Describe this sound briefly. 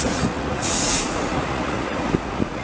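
Tatra T5C5 tram running slowly, heard from inside the car as a steady rumble of motors and wheels on rail.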